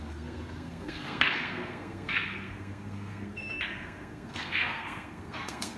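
Snooker balls being struck and potted: a series of sharp clicks and knocks, about five in all, each with a brief fading tail.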